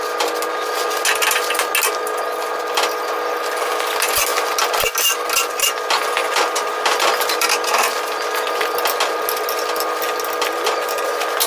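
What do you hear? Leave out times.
Steel parts and hand tools clinking and knocking as a line boring bar is refitted and adjusted in its bearing mounts on an excavator bracket, over a steady machine hum.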